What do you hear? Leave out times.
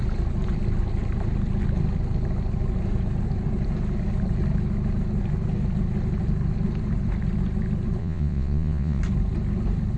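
Mercury 60 hp outboard motor on a center-console skiff running steadily at low speed, a deep even rumble.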